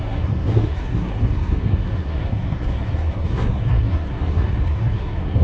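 Tejas Rajdhani passenger coach running along the track: a steady low rumble of wheels and running gear, with a few faint ticks.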